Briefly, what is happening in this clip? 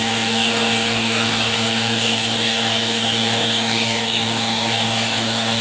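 Festool random orbital sander running steadily, its motor giving a constant hum with a hiss from the abrasive pad working over the painted surface of a wooden panel door.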